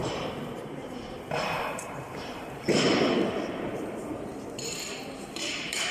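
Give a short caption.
Indistinct voices and a few sudden knocks echoing in a large gym hall, each fading away.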